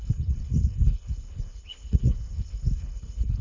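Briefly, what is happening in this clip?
Natural outdoor ambience: insects keep up a steady high-pitched drone while a few birds give short faint chirps. Irregular low gusty rumbles of wind on the microphone are the loudest sound throughout.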